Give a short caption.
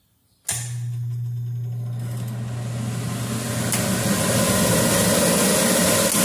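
A few light clicks.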